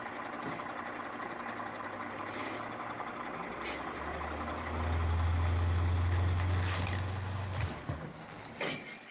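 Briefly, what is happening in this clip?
Heavy military diesel truck engine idling.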